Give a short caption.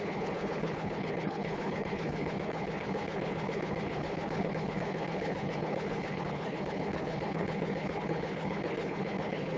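Google Meet call audio glitching.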